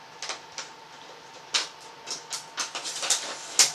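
A plastic blister-card toy package being handled, giving irregular light clicks and crinkles.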